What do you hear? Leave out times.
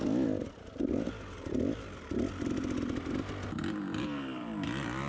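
Two-stroke KTM EXC enduro dirt bike engine revving up and down under riding, its pitch rising and falling with the throttle.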